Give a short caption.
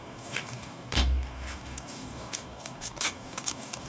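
Trading cards being slid into rigid plastic toploaders and handled, heard as faint scattered clicks and plastic taps.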